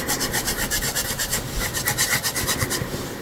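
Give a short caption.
Foam finger dauber rubbing and dabbing ink through a plastic stencil onto paper.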